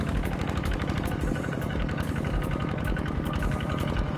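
Kubota ZT155 single-cylinder diesel on a two-wheel tractor running hard with a rapid, even chugging, under load as it hauls a trailer of rice sacks through mud.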